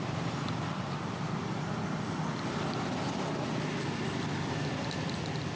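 Steady low background rumble, with a few faint clicks about five seconds in.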